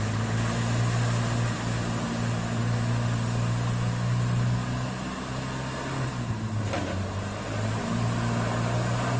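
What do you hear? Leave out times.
1983 Toyota pickup's engine revving hard under load as the truck pushes through deep mud.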